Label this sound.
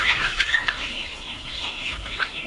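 chicken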